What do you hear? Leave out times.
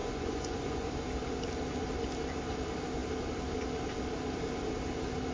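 Steady mechanical hum of a small motor running, with a held tone over a low drone and a few faint ticks.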